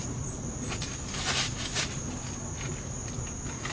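Crickets chirping outdoors in a steady, high-pitched trill over a low background rumble, with a couple of brief, sharp noises about one and a half to two seconds in.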